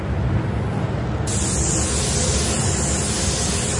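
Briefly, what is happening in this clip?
Gravity-feed paint spray gun hissing steadily as it sprays paint onto a car bumper, with a few brief breaks in the hiss between passes.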